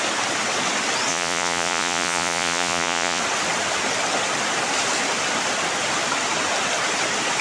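Fast, shallow rocky stream rushing over stones: a steady, even rush of water.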